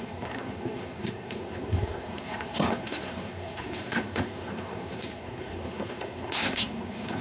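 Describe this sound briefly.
Irregular clicks and light knocks of plastic and sheet-metal scanner parts being handled as flex cables and connectors are unplugged from the formatter board.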